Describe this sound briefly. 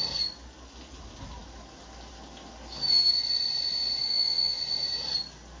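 Haas SL30 CNC lathe turning a part under flood coolant, with a steady hiss and splash of coolant.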